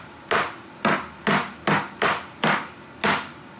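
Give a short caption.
Cleaver chopping a peeled banana into slices, the blade knocking on a plastic cutting board.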